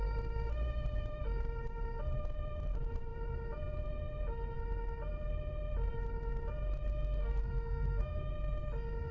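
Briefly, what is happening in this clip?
German two-tone emergency siren (Martinshorn) sounding continuously on the vehicle during a blue-light run.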